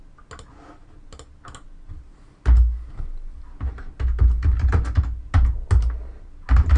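Typing on a computer keyboard: a quick run of separate key clicks, which become much louder and heavier, with low thuds, from about three seconds in.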